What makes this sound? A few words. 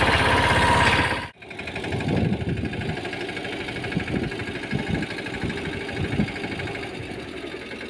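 tractor engine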